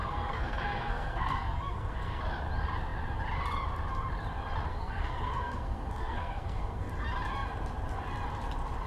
GRUES CENDRÉES EN MIGRATION NOCTURNE SAINT PIERRE DU MONT - 63 Rue Jules Ferry, 40280 Saint-Pierre-du-Mont, France - GRUES CENDRÉES DANS LA BRUME
Extraordinaire théâtre des oreilles que ces Grues Cendrées en pleine migration qui passaient ce soir là par Saint Pierre du Mont à proximité de Mont de Marsan. Le brouillard est établie, comme une brume, et seuls leurs chants sont présent et même très présent! Spectacle sublime et incroyable dans un cadre urbain!
Nouvelle-Aquitaine, France métropolitaine, France